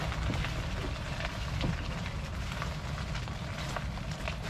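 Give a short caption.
A loaded kayak being wheeled along a paved street on a kayak cart: a steady low rumble of the wheels rolling over asphalt, with many small clicks and rattles from the gear on board.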